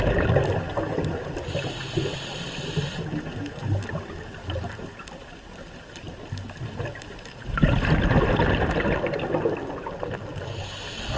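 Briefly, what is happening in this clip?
Scuba diver breathing through a regulator underwater.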